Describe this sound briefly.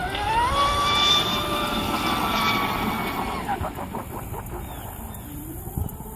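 Rivercat RC catamaran boat's brushless electric motor whining at speed on a 6S battery, its pitch rising and falling several times as it speeds up, passes and turns, with the hull's rush over the water beneath it.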